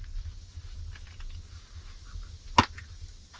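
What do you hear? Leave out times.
A series of sharp knocks and clicks at irregular intervals.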